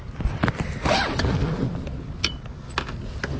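Zipper of a soft-sided fabric suitcase being pulled open, with a short rasping zip about a second in. Scattered clicks and knocks follow as the lid is flipped open and the contents are handled.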